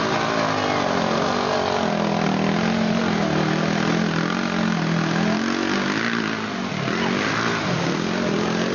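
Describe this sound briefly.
Quad (ATV) engines revving hard, the pitch repeatedly rising and falling as the quads spin through deep mud.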